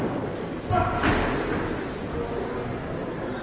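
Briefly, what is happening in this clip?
Ringside sound of a boxing bout in a large hall: scattered thuds of gloved punches and footwork on the ring canvas, over a steady bed of indistinct crowd and corner voices.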